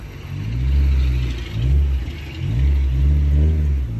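Engine of a 1972 Toyota Celica heard from inside the cabin while it is driven, revving up and dropping back about three times.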